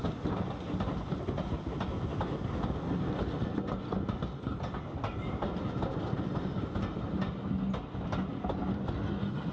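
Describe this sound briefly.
GWR 14xx 0-4-2 tank engine No. 1450 hauling a four-coach train past.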